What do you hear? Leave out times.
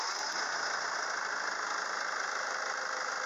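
SsangYong Kyron 2.0 four-cylinder turbodiesel idling steadily, with a fast, even diesel ticking over the engine note.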